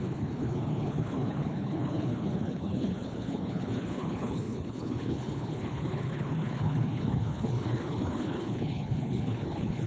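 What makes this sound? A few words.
flame gun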